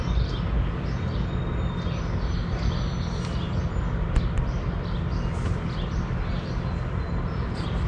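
Small birds chirping and twittering in short, high calls over a steady low hum.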